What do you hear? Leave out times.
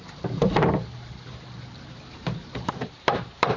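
Claw hammer driving steel nails into wooden planks.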